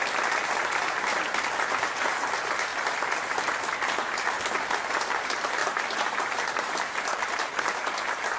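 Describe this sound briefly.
Audience applauding steadily.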